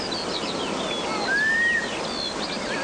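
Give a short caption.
Outdoor birdsong: many birds chirping and calling over a steady background hiss.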